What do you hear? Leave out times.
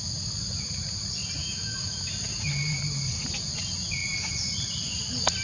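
Steady high-pitched insect chorus holding two continuous tones. It is dotted with short chirps and a few sharp clicks.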